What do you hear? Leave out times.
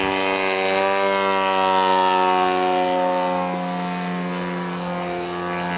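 Giant-scale radio-control Cub model aircraft engine running at high power, a steady, loud note.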